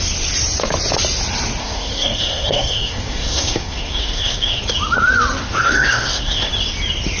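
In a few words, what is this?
leaves, bird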